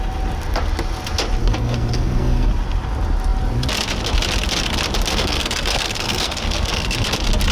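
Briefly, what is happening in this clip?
Heavy rain pelting a car's roof and windshield, heard from inside the car as a dense patter of many small hits over a low rumble.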